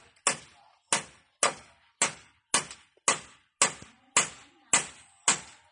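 Steady hammering on a wooden roof frame, about two sharp blows a second: a hammer driving nails into the rafters.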